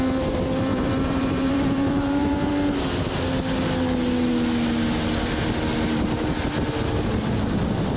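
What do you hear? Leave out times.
Triumph Daytona 765's three-cylinder engine running hard on track, heard onboard over steady wind rush.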